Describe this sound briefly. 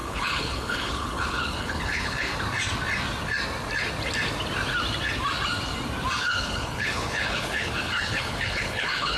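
Wild birds calling from the riverside trees.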